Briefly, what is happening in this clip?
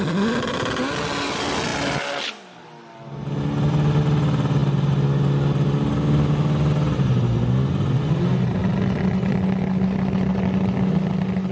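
Turbocharged Honda Civic drag car engine held at steady high revs on the starting line, the pitch stepping up and down.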